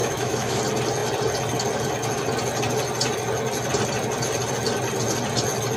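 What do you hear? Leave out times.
A steady low mechanical hum with a few faint, small ticks.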